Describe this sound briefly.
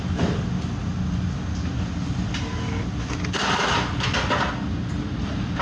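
Commercial kitchen by a charcoal grill under a large extractor hood: a steady low rumble runs throughout.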